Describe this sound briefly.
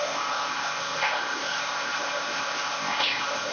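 Gravity-feed air spray gun hissing as it sprays clear finish onto a wooden tabletop, over the steady electric hum of an air compressor.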